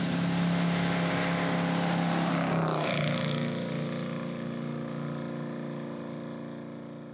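Marciano 268A's 2.6-litre V8 driving past at speed. The engine note is steady, drops in pitch as the car passes about three seconds in, then fades as the car drives away.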